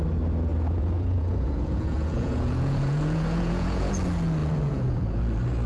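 Turbocharged car engine heard from inside the cabin, running steadily. About two seconds in, the revs climb for a second and a half, then fall back and settle.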